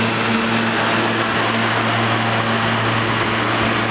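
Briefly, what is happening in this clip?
R160 subway train pulling into a station and braking to a stop, running over the rails with a high electric whine that steps and falls in pitch as it slows.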